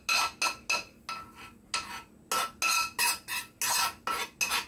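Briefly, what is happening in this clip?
A metal spoon scraping and clinking against a nonstick frying pan as sautéed onion is scooped out of it: a quick, irregular run of about fifteen short scrapes, each with a slight metallic ring.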